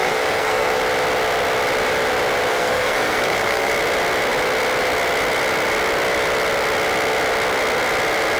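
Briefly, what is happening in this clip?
Paramotor engine and propeller running steadily at cruise power in flight, loud and unchanging.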